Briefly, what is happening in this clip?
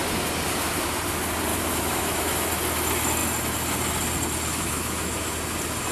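GreenStar rice combine harvester running steadily, its engine humming under the even noise of the working machinery.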